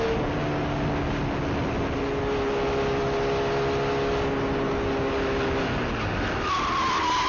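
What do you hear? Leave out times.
Motorcycle engine running at steady high revs under heavy wind rush on the microphone.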